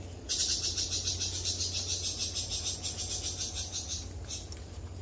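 Insects trilling in a fast, even pulsing chirr that starts about half a second in, breaks off around four seconds in and picks up again near the end, over a steady low rumble.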